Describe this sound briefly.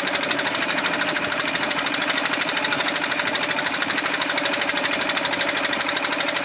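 Boat engine running steadily with a rapid, even knocking beat.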